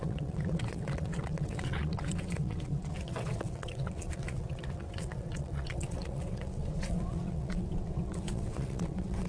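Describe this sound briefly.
Cats eating wet food from plates: faint, irregular smacking and licking clicks of chewing, over a low steady hum.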